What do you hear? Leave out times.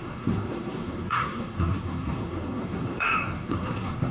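A few sharp clinks of stainless steel kitchenware.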